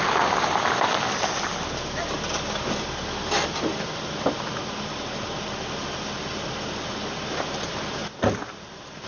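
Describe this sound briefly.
Car tyres crunching over a gravel road as an SUV rolls slowly in.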